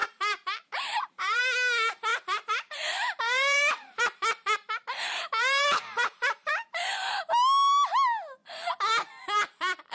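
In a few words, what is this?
laughter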